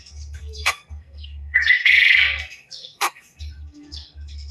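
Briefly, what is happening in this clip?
Small birds chirping in many short, high calls throughout.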